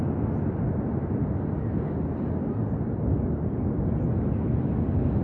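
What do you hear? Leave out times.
Ocean surf breaking on a sandy beach: a steady low rushing wash with no distinct single waves standing out.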